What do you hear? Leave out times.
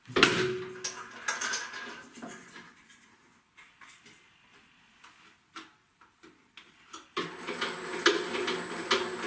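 Clicks and metal clunks from handling a Famag Grilletta IM 5S spiral dough mixer's tilting head and stainless steel bowl.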